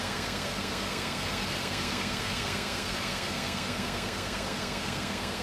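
Strong tropical-cyclone wind and heavy rain: a steady, unbroken rush of noise.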